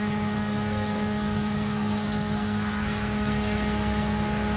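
Steady machinery hum of a powered steel bar shear line standing idle: one constant low tone with higher overtones, the machine not responding to its manual setting. A few faint light ticks about two seconds in.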